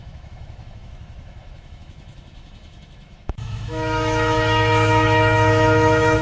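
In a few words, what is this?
locomotive horn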